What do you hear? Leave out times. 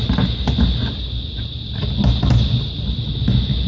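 Small screwdriver working the screws in the plastic underside of an HP Pavilion DV6 laptop: scattered clicks, taps and scrapes of the tool and hands on the case, with a couple of louder knocks. A faint steady high tone runs underneath.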